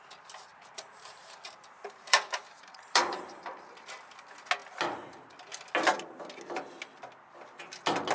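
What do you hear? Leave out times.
Scattered clicks, taps and metal knocks from handling a steel electrical box and its fittings.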